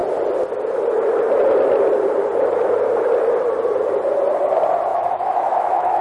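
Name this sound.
noise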